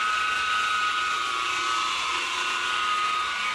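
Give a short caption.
DeWalt rotary buffer running steadily, its white foam pad working rubbing compound over fresh automotive paint; the motor's whine wavers slightly as the pad is pressed and moved over the surface.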